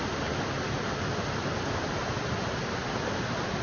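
Mountain stream cascading over rocks, a steady rushing hiss of water.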